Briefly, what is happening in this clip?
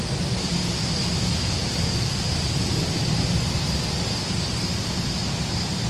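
Steady outdoor background noise: a low wind rumble on the microphone under a constant high hiss.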